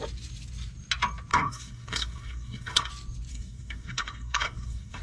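A hand ratchet clicking in short, irregular bursts with metallic clinks as the oil drain plug is run back into the oil pan.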